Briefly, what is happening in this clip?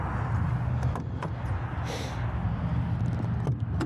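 A steady low background hum, with a few sharp clicks and knocks as a motorhome's lower storage-bay doors are unlatched and swung open.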